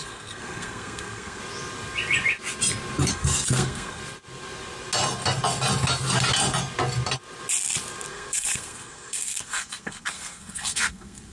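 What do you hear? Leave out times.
Steel pillow-block bearings and a rusty pulley clinking and knocking as they are handled and fitted by hand, in scattered sharp taps.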